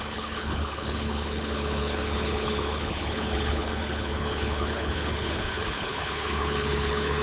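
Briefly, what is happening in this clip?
Kubota M6040 SU tractor's four-cylinder diesel engine running steadily under work.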